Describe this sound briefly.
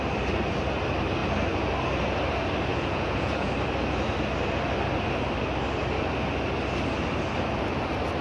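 Steady, loud mixed background din with no distinct event.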